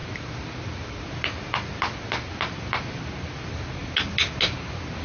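A run of sharp, light clicks in a quiet room: six evenly spaced, about three a second, then after a pause three louder clicks in quick succession and one more near the end.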